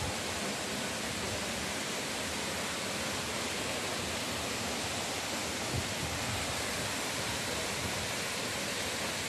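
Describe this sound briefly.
Waterfall cascading down a rock face: a steady, unbroken rush of falling water.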